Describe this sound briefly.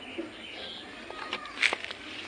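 Birds chirping and twittering in short, high, bending notes.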